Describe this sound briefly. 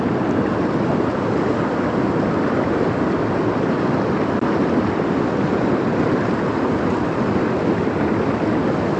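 Steady rush of a river running over rocks and riffles.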